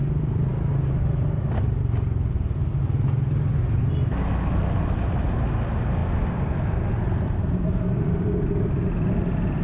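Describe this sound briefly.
Motorcycle engine running steadily at low speed in city traffic, with the engines of surrounding cars and motorbikes mixed in.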